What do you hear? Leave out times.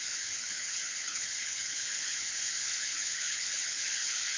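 Steady rain falling on a street, a continuous hiss that grows gradually louder as the downpour gets heavier.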